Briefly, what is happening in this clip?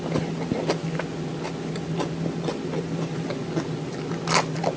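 A person biting and chewing crisp romaine lettuce close to the microphone.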